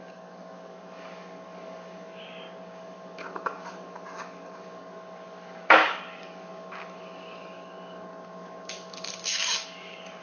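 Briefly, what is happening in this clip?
Plastic nail powder jars and packaging being handled.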